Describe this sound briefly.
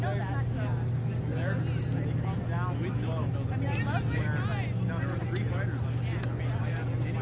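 Background chatter of spectators' voices over a steady low hum, with scattered sharp knocks from rattan weapons striking shields and armour in heavy armoured combat.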